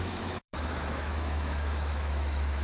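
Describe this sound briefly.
Car engine running steadily at speed with loud road and wind noise, heard from inside the cabin.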